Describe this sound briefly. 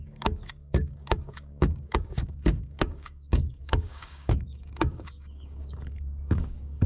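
Footsteps and knocks on a plywood roof deck.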